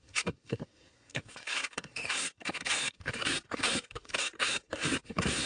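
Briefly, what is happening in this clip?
Irregular bursts of scraping and clattering as a plastic fan-heater casing is handled and taken apart.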